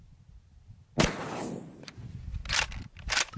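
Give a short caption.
Benelli Nova 12-gauge pump-action shotgun firing Foster slugs.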